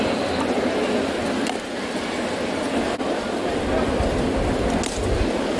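Ballpark crowd murmur, with two sharp pops, one about one and a half seconds in and one near the end.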